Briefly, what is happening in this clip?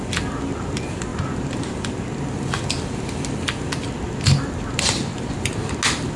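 Light metallic clicks and ticks of a Peterson .025 Gem pick and tension wrench single-pin picking a clear acrylic practice padlock, setting pins one by one.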